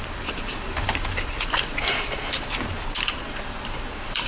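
Close-up chewing of a mouthful of pizza: irregular wet mouth clicks and lip smacks, a few a second, over a faint low hum.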